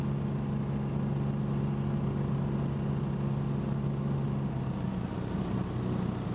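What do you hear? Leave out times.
Light single-engine aircraft's piston engine and propeller droning steadily inside the cabin on final approach, the engine note shifting pitch a few times as power is adjusted.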